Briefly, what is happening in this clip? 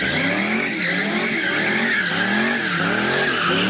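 A rear-wheel-drive coupe doing donuts.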